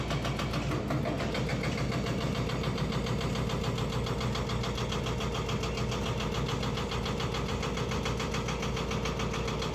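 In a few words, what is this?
hydraulic breaker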